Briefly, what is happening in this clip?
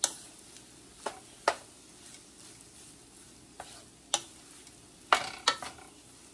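Wooden spoon stirring fried rice in a large nonstick pan, knocking and scraping against the pan in irregular sharp clicks over a steady low sizzle.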